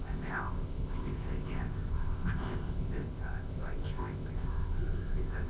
Quiet, carpeted room. Television on in the background. Stereo mic (Audio-Technica, AT-822), recorded via Sony MD (MZ-NF810).